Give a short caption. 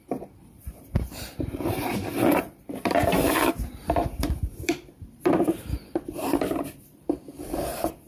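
Scattered rustles and knocks of fabric being handled.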